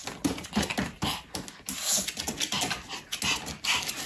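Irregular light tapping and clicking: a Pomeranian's claws and paws on a plastic toy ride-on car as it fidgets, begging for a treat.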